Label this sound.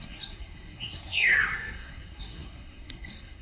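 bird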